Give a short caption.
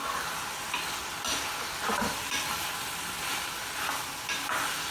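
Spatula stirring diced brinjal and ridge gourd in a steel frying pan over a faint sizzle.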